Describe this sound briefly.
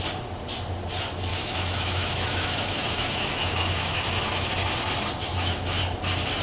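Drawing crayon rubbing back and forth on a large sheet of paper, laying in shading with quick continuous strokes that pause briefly a few times. A steady low hum runs underneath.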